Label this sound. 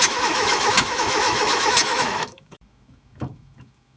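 car engine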